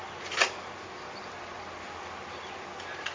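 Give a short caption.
Clicks and clunks of a VCR being handled and its buttons pressed.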